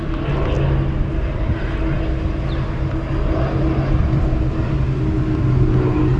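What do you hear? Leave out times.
Engines running steadily outdoors, a low pitched hum that holds throughout.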